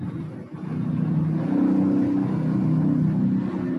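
A motor vehicle's engine going by, its sound swelling over about two seconds and fading away just after the end.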